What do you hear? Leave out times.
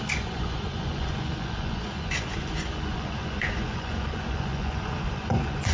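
Eggs being cracked against the rim of a cooking pot: a few light clicks.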